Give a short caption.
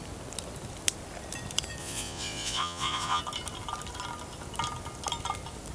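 Hot water poured in a thin stream from a kettle into a drip coffee bag sitting on a steel camping mug, trickling and splashing with a light ringing tone.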